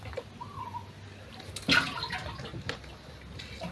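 A live snakehead fish moving on a wet tiled floor: soft wet sounds with one sharp wet slap about two seconds in.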